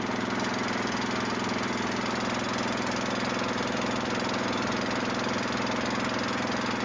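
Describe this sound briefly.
Engine of a wooden passenger river boat running steadily under way, with water and wind hiss.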